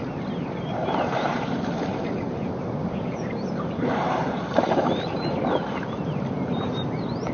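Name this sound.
elephant splashing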